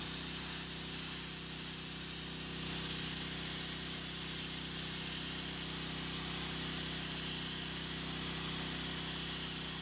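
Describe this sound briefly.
IBIX Trilogy 28 low-pressure abrasive blast gun spraying 120-mesh garnet grit at brickwork at 2 bar: a steady, even hiss that keeps going without a break, over a steady low hum.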